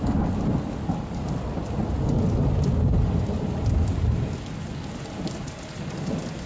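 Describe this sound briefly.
A long roll of thunder over steady rain.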